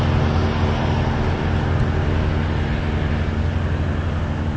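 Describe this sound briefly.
A passenger train's diesel locomotives drone steadily over the rumble of the rolling cars as the train moves away, the sound fading slowly.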